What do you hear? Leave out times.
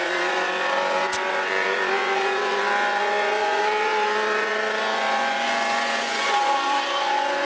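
Spec Miata's four-cylinder engine heard from inside the caged race car, pulling hard at racing speed: the pitch climbs steadily.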